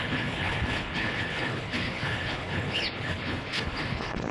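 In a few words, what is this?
outdoor ambience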